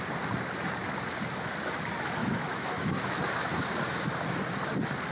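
Steady rush and splash of water streaming along the hull of a sailboat under way, its bow wave foaming past.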